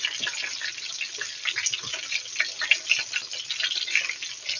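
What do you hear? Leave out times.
Fish deep-frying in hot grease, a breaded whole tilapia and catfish pieces: a steady sizzle thick with tiny crackling pops.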